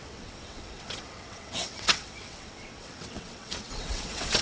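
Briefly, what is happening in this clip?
Supplejack vine being pulled and woven between wooden stick posts.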